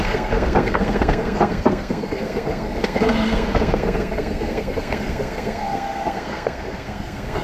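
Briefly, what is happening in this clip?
Nukeproof Megawatt electric mountain bike ridden down a rough dirt trail: tyres, chain and suspension rattling, with knocks over roots and rocks.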